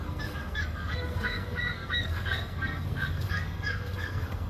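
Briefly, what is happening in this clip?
Birds calling in the background: many short, rapid calls overlapping throughout, over a steady low hum.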